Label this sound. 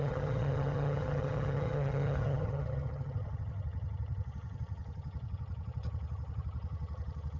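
ATV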